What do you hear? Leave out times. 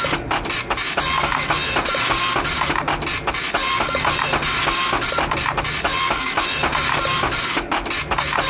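A cash-register receipt printer printing: a dense, rapid rattle of clicks over a regular pulsing feed.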